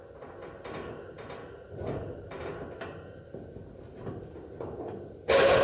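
Wire-mesh metal cage being knocked and rattled: a run of light metallic knocks and rattles, then about five and a half seconds in a loud metal bang that leaves a long, ringing metallic tone.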